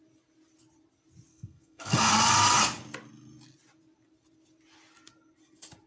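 Electric sewing machine stitching a short run of about a second, then stopping, over a faint steady hum.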